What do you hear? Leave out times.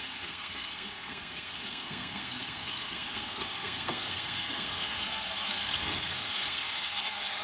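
George England steam locomotive 'Prince' hissing steam steadily as it pulls slowly out of the station. The hiss grows louder as the engine comes up close.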